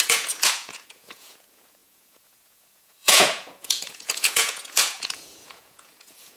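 Steambow Stinger pump-action crossbow at 120 lb draw weight fired once about three seconds in: a sharp snap with a short ringing decay. Before and after the shot come quick sharp mechanical clicks as the fore-end is worked to re-cock it.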